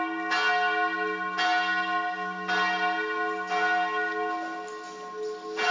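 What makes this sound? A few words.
church bell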